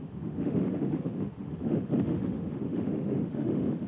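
Wind buffeting the microphone outdoors: an uneven rumble that rises and falls.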